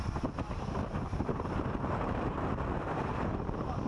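Skydiving aircraft's engine and propeller running on the ground, a loud steady noise with gusts of prop wash buffeting the microphone.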